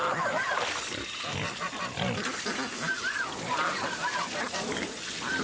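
American Guinea Hogs calling around a person at their water tub: a string of short high-pitched calls, repeated roughly once a second, over low grunts.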